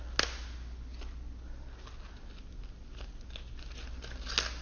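Lettuce leaves being pulled off a head of leaf lettuce and torn by hand: soft crisp rustling and crunching, with a sharp snap about half a second in and another near the end.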